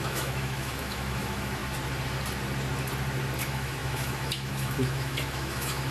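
Wet chewing and lip-smacking of people eating saucy octopus adobo by hand, with scattered small clicks, over a steady low hum.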